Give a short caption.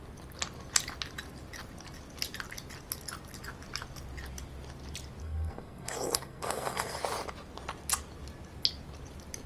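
Close-miked chewing and biting of garlic-butter sautéed sea snails.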